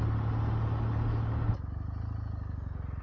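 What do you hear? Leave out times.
Kawasaki W650 parallel-twin motorcycle engine running while riding, heard from the bike itself.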